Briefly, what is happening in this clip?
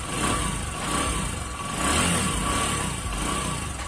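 Bajaj Discover motorcycle's single-cylinder engine running, its pitch rising and falling.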